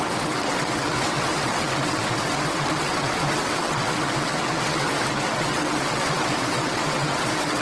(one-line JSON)
{"title": "Gutsbezirk Reinhardswald, Deutschland - Steinköhlerpfad Mühlbach 02", "date": "2012-06-05 16:48:00", "latitude": "51.42", "longitude": "9.57", "altitude": "289", "timezone": "Europe/Berlin"}